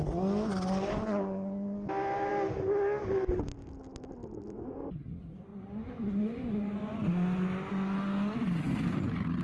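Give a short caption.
Rally cars at speed on a gravel stage, several passes cut together: engines revving hard, pitch climbing and dropping with each gear change and lift, with tyres scrabbling on loose gravel.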